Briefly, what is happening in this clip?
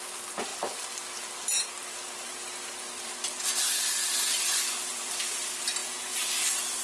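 Bottom-round steak sizzling in a stainless steel skillet.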